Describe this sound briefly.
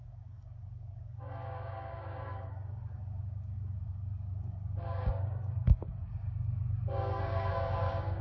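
Approaching Florida East Coast Railway GE ES44C4 diesel locomotive sounding its horn for a grade crossing: two long blasts, a short one and a final long one.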